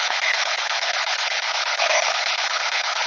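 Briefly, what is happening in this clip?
P-SB7 spirit box sweeping the radio band.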